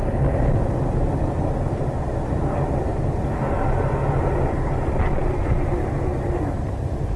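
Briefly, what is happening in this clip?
A car driving, with a steady low road and engine rumble.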